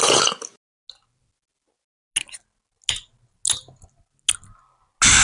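Drinking from a cup held right up to a small microphone: the end of a long sip, then four short swallowing sounds, then a loud breathy 'ahh' exhale near the end that fades away.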